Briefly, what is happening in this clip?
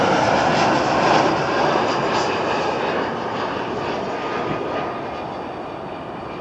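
Jet airliner engine noise: the fading sound of a Boeing 737-700 climbing away after takeoff.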